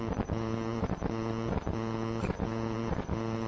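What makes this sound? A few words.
mains hum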